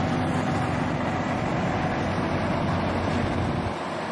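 Heavy truck engine running close by amid road traffic noise, a steady low rumble with a faint steady hum over it that drops away about four seconds in.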